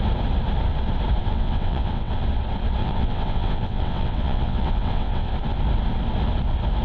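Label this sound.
car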